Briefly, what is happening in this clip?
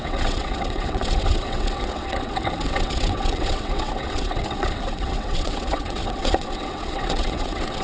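Mountain bike rolling fast down a rough, rutted dirt track, its chain and frame rattling and clinking over the bumps without pause, over a steady rush of tyre noise, heard through a camera mounted on the bike.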